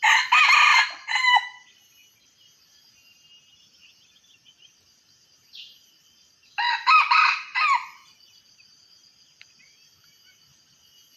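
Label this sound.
junglefowl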